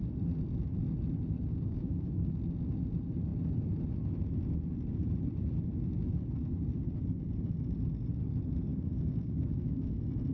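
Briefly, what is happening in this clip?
Boeing 777 engines at takeoff thrust heard from inside the cabin: a loud, steady, deep rumble through the takeoff roll and climb-out.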